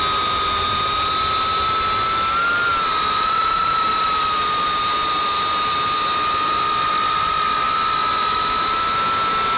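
FPV quadcopter's electric motors and propellers whining steadily in flight, heard through its onboard camera. A high whine that wavers slightly in pitch with throttle sits over a rush of air noise.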